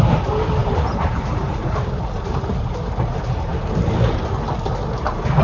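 Old Lada sedan driving slowly on wet pavement: a steady low engine rumble with tyre noise, and a few light knocks near the end.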